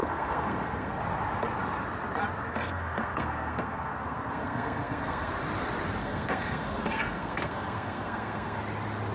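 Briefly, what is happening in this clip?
Knife chopping herbs on a wooden cutting board: scattered sharp knocks of the blade striking the board, in short bursts. Underneath is a steady outdoor background rumble and hiss.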